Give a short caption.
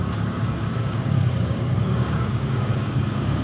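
Car engine and road noise heard from inside the cabin while driving at low speed, a steady low hum whose pitch shifts up and down with the engine speed.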